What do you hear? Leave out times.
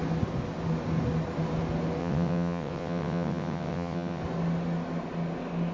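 Chiltern Railways diesel multiple unit pulling away from the platform, its engines running with a steady low drone that slowly fades as the train draws off.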